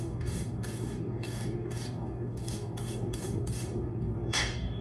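Microplane zester rasping on small oranges, even strokes about two or three a second, ending in a sharp metallic knock near the end.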